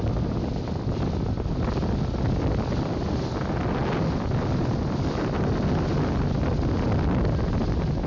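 Wind buffeting the camera microphone over the wash of choppy lake water, a steady rushing noise that cuts off abruptly near the end.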